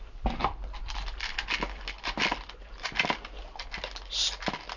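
Two dogs eating dry kibble from a plastic slow-feeder bowl: an irregular run of crunches and clicks as the kibble is chewed and knocks against the plastic, with a short hiss about four seconds in.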